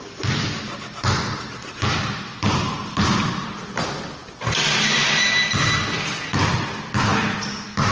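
Basketball bouncing repeatedly on a hard gym floor, each bounce echoing in the large hall, about one bounce a second or a little faster. About halfway there is a louder, longer crash with a ringing tone.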